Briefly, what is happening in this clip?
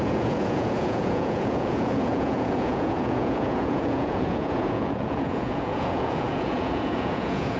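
Electric subway train in a station: a steady whine of several tones.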